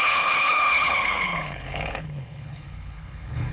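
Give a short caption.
Chevrolet Camaro Z28's V8 held at high revs in a burnout, the rear tyres screeching with a steady high squeal over the engine.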